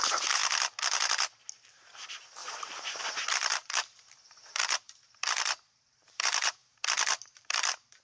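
WE gas-blowback Thompson airsoft gun firing full-auto: a longer burst, then about six short bursts under a second apart, each a rapid string of sharp clacks from the bolt cycling.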